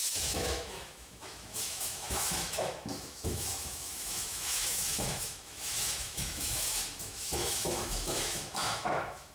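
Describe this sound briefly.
Cardboard packing being pulled out of and slid against a large cardboard box, giving irregular scraping, rubbing and rustling strokes.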